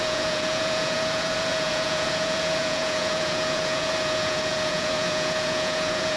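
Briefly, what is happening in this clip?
Cooling fan on a Peltier module's heatsink running steadily: an even rush of air with a constant mid-pitched whine.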